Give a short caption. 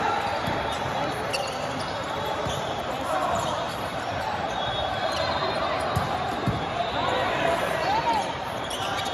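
Indoor volleyball rally: the ball struck by hands with sharp smacks and thuds, sneakers squeaking on the court, and players calling out over the steady chatter of a large, reverberant hall.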